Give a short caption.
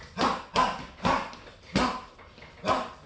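Gloved punches landing on a hanging heavy bag in quick combinations, about nine blows.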